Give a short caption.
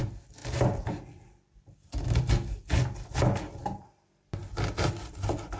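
Chef's knife cutting an onion on a plastic cutting board: a few separate cuts, each ending in a knock of the blade on the board.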